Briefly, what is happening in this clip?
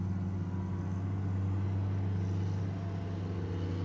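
Caterpillar 336D L hydraulic excavator's C9 six-cylinder diesel running steadily under hydraulic load as the machine digs and swings.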